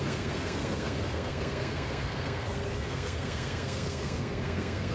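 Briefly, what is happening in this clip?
Freight train of loaded centerbeam lumber flatcars rolling past at close range: a loud, steady noise of steel wheels on the rails and the cars rattling.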